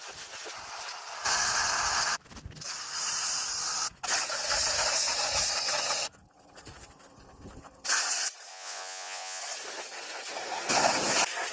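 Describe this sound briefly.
Pressure washer jet spraying an intake manifold, a loud steady hiss of water.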